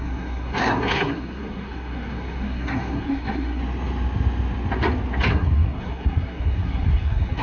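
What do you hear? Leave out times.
Caterpillar 312 hydraulic excavator's diesel engine running steadily while it digs, with irregular sharp knocks and clanks from the bucket and boom working the soil.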